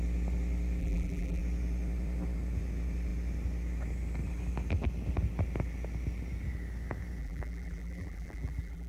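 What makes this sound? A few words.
static and drone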